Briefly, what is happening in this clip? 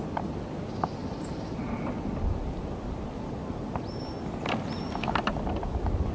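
Three short, thin, high bird call notes, each a brief steady whistle, among scattered light ticks and taps over a low background rumble.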